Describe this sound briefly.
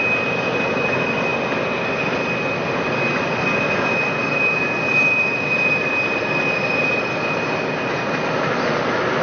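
Coal hopper cars of a freight train rolling past close by, a loud steady rumble and rattle of steel wheels on the rails.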